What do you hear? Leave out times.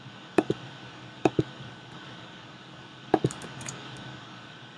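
Computer mouse clicking as compose windows are opened and selected.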